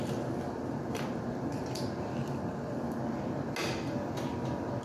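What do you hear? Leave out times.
Light clicks and taps as fingers pick apart a grilled fish on a ceramic plate.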